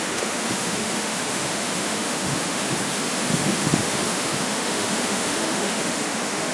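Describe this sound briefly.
Heavy hurricane rain pouring down steadily in a constant hiss.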